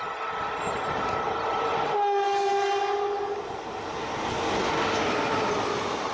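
Electric locomotive sounding its horn once, a blast of about a second and a half, as it approaches with an express train. The locomotive and coaches then run past, with rising wheel-on-rail noise and clatter over the rail joints.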